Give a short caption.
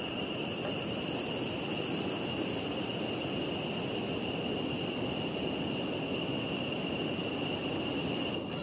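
Outdoor ambience of insects.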